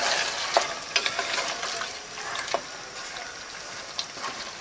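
Wooden spatula stirring mutton in a pot: a faint sizzle with a few soft clicks and taps scattered through.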